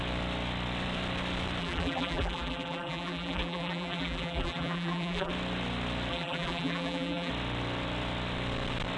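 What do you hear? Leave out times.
Loud steady hiss and buzz from an analog FPV video receiver's audio channel, recorded by goggles.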